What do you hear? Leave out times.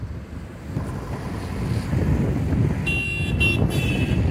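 Steady low rumble of a moving motorbike and wind on the microphone, with short horn toots.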